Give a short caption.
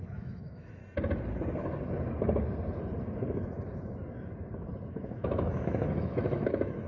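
Gunfire.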